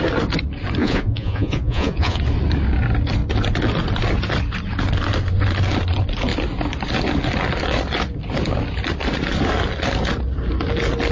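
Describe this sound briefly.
Vinyl advertising sticker being peeled by hand off a car door: a dense run of irregular crackles and snaps as the adhesive film pulls away from the paint.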